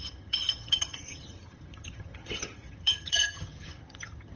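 Metal spoon clinking against a bowl while eating: several quick clinks with a short ring in the first second, then two more a little past three seconds in.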